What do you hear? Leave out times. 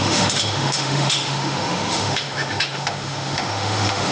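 A metal spoon clinks and scrapes against a nonstick wok as diced onion, garlic and ginger are stirred.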